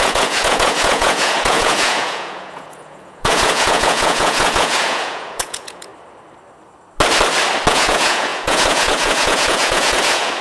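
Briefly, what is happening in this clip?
Open-division race pistol fired in three rapid strings of shots, each string fading out in echo, with short pauses between strings as the shooter moves between positions during a timed stage.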